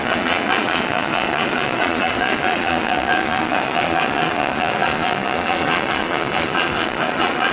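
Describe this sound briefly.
O-gauge model steam locomotive running past, its sound system giving a regular chuff with steam hiss over the clatter of the train's wheels on the track.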